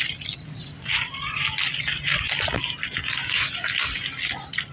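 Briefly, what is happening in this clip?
Leaves and branches rustle in three bursts as a small monkey moves through a pomelo tree.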